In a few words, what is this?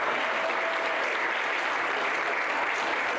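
applause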